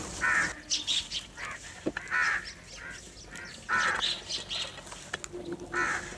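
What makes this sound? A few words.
crow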